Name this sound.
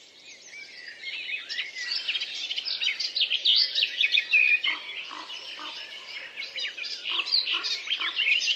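birds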